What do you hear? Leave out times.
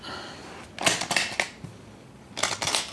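Zipper on a Gibson guitar case being pulled open in several short, scratchy runs.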